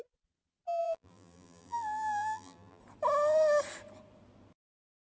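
A puppy whimpering: three short, high whines in quick succession, then two longer whines a second or so apart.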